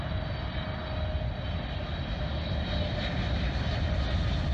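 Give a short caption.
Boeing 777 jet engines roaring as the airliner rolls out on the runway after touchdown.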